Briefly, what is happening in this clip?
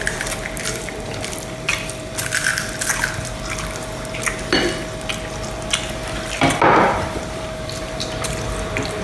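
Fingers mixing rice and curry on a plate.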